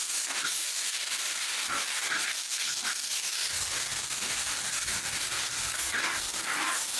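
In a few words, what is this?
stir-frying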